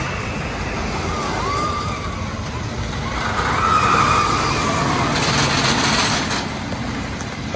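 A wooden roller coaster's train running along its wooden track with a steady rumble that swells a little midway, and high wails rising and falling over it, most likely the riders screaming.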